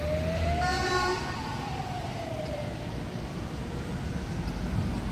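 Fire engine's siren wailing, slowly rising and falling, then fading away as the Scania truck drives off. A short horn blast sounds about a second in, over low traffic rumble.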